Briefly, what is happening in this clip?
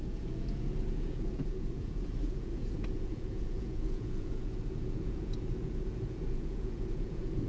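Renault car heard from inside the cabin while driving along: a steady low engine and road rumble.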